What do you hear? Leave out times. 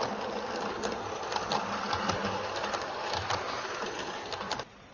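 00 gauge model train running on the layout: a steady electric motor hum with a fast patter of clicks from the wheels over the rail joints.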